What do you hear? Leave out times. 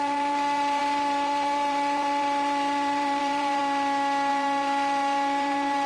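Electric motor and propeller of a Nitroplanes Easy Hawk RC plane, heard through its onboard audio transmitter: a steady whine.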